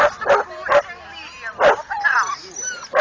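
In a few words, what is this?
dog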